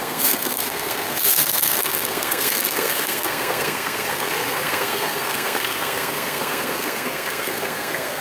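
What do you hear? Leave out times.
A small stream of cloudy, foamy wastewater running and trickling over fallen branches and debris.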